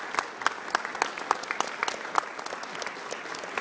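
A room full of people applauding, a dense patter of clapping with single claps close by standing out loud and sharp.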